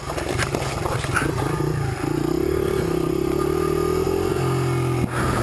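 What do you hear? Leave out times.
Small single-cylinder four-stroke dirt bike engine, a 2005 Honda CRF100, running at low, changing throttle over rough rocky ground, with clicks and clatter of stones and the bike over the bumps.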